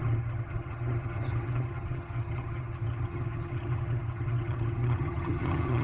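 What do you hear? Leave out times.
ATV engine running steadily as the quad travels along a gravel road, with tyre noise from the gravel.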